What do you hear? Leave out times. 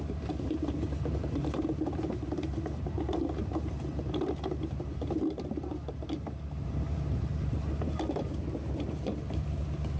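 A fishing boat's engine running steadily with the rush of the sea against the hull, overlaid by irregular knocks and rattles as the purse-seine net and its floats are paid out over the side.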